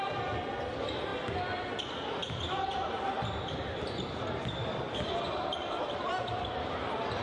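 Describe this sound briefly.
Basketball dribbling on a hardwood gym floor under steady crowd chatter and shouting that echoes around the gym.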